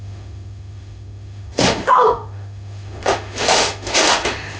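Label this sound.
toy blaster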